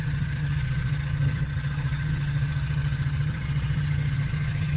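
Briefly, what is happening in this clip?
1952 Ariel Colt 200cc single-cylinder four-stroke engine idling steadily with an even, rapid exhaust beat.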